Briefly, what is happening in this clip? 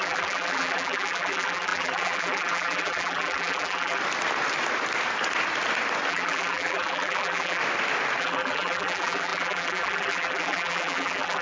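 Long, steady applause from a large audience clapping.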